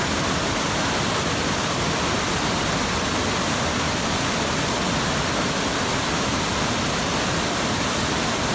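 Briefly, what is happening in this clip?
Waterfall water pouring down in a steady, unbroken rush.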